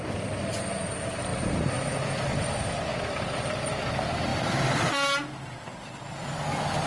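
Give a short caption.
Cummins ISX 14.9-litre straight-six turbo diesel of a 2007 International 9400i semi tractor running as the truck drives slowly around on gravel.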